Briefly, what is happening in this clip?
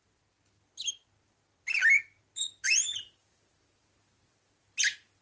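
Bourke's parakeets calling.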